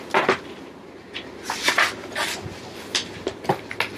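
Pages of a large picture book being turned and handled: a run of short paper rustles and flaps, loudest near the start and again about two seconds in.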